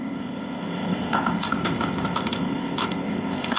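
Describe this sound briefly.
Sharp clicks and knocks of an embroidery hoop being handled and clipped into place, over a steady low hum.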